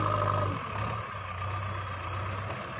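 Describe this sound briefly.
JCB 3DX backhoe loader's diesel engine running as the machine works its front loader.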